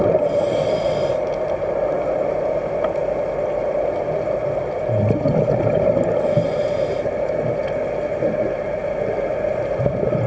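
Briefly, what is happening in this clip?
Underwater scuba breathing.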